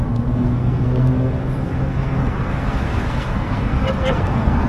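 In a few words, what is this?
siren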